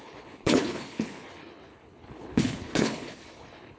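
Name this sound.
fireworks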